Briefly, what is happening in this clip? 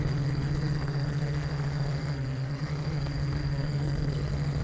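Small electric quadcopter's four motors and propellers droning steadily in flight, the pitch wavering slightly as the throttle changes, with a faint steady high whine above it.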